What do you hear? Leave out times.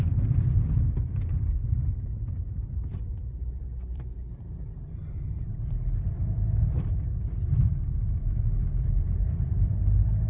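A car driving, heard from inside the cabin: a steady low rumble of engine and road noise, with scattered short knocks and rattles.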